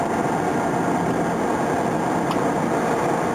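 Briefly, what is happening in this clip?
Electric drive motor of an 84-volt converted 1971 VW Beetle whining under heavy load, about 160 amps, with road noise in the cabin.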